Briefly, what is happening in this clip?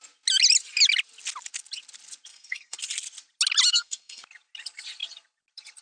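Plastic instant-noodle seasoning sachets crinkling and being torn open in many short crackly bursts, with squeaky rubbing.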